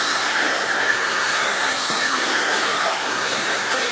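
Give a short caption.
Several radio-controlled dirt oval race cars lapping together, their motors giving a steady, high-pitched whine that wavers in pitch as they speed up and slow through the turns.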